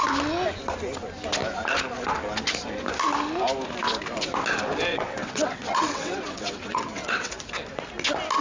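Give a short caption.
Pickleball paddles striking the hard plastic ball in a rally, a sharp pock again and again at irregular spacing, over the indistinct chatter of spectators.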